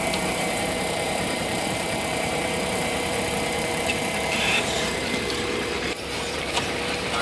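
Fuel transfer pump running with a steady hum while fuel is dispensed through its meter, with a short dip about five and a half seconds in.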